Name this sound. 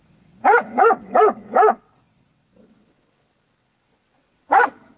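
coyote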